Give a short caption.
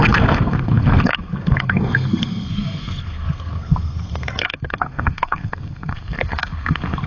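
Scuba regulator heard underwater.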